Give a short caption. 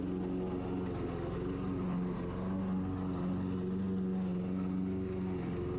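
Toro Recycler self-propelled lawn mower's petrol engine running steadily at a constant speed while mowing overgrown grass and weeds.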